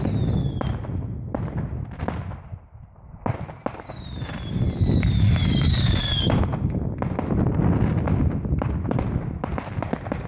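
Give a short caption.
A ground-fired fireworks barrage. Repeated falling whistles over a dense rumble give way to many sharp bangs and crackling bursts.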